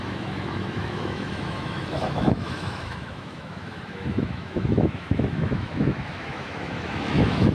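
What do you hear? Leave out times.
Engine and road noise from a moving vehicle on the road.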